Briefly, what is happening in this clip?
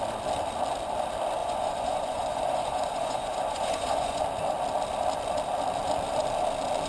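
Steady rushing wind and road noise on a bicycle-mounted camera, with motor vehicles passing close by in the next lane.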